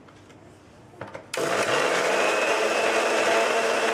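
Electric mixer grinder with a steel jar blending boiled raw-mango pulp with sugar, spices and mint. After a couple of clicks, its motor starts about one and a half seconds in and runs with a loud, steady whir, then cuts off suddenly near the end.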